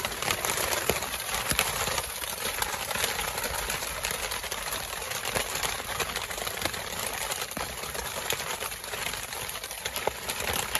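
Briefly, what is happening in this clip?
Heavy rain falling on a tent and its rain tarp, heard from inside the tent: a steady, dense patter.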